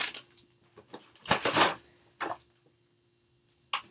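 Plastic zip-top bag of moon sand rustling in short bursts as it is handled and set down, about three bursts in the first two and a half seconds, the longest one about one and a half seconds in.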